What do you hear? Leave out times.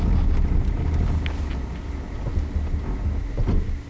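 Cabin noise of a 2011 Range Rover Sport moving slowly over a rough dirt trail.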